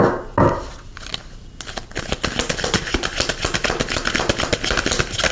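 Oracle card deck being handled and shuffled by hand: two knocks early on, then a rapid run of quick clicks from the card edges for about three seconds.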